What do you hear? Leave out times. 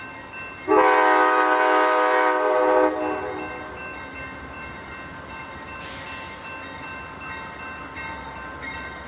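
Nathan Airchime K5LA five-chime horn on an Amtrak GE P42DC diesel locomotive, sounding a chord in three blasts.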